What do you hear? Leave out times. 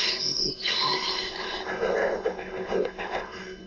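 Indistinct talk in a small room.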